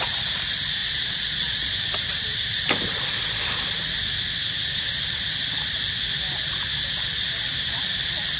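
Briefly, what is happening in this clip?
Steady, unbroken chorus of forest insects.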